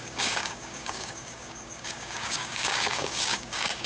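Sheets of paper rustling and sliding against each other as they are lifted and laid down by hand, in soft irregular bursts that get louder and busier in the second half.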